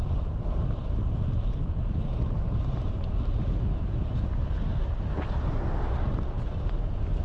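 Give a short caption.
Wind buffeting the microphone on a moving bicycle: a loud, steady low rumble.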